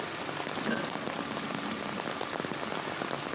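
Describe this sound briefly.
Long-reach demolition excavator working.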